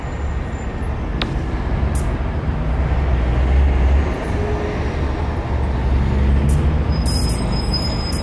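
Low, steady rumble with a hiss over it, swelling a little about midway, with a few short high crackles and a thin high tone near the end.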